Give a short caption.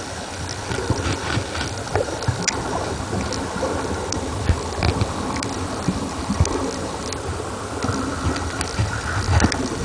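Water heard from underwater.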